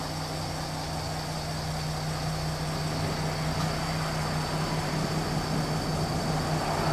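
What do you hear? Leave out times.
A car engine idling steadily, clunking away with an even low pulsing hum.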